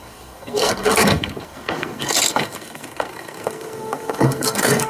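A metal T-handle lock on a wooden garage door being worked and the door unlatched: a few separate rasping scrapes and clicks of metal and wood.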